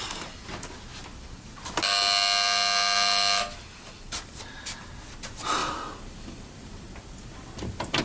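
Electric door buzzer sounding once, a harsh steady buzz lasting about a second and a half, a visitor at the door. Faint knocks and rustles follow.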